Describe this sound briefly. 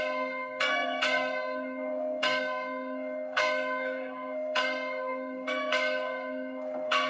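Church tower bells rung by ringers pulling their ropes, heard from the ringing chamber below.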